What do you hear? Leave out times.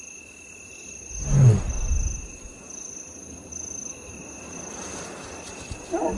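Lioness giving soft, low contact calls to her hidden cubs to tell them it is safe to come out.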